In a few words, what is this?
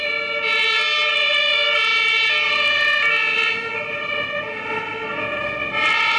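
fire engine siren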